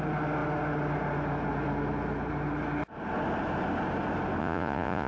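Tractor engine running steadily under load, driving a PTO-powered corn silage chopper while corn stalks are fed in. The sound drops out for an instant about three seconds in.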